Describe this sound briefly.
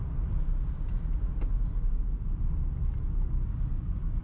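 Renault Trafic van heard from inside the cab while driving: a steady low engine and road rumble, the engine note shifting now and then, with faint scattered ticks.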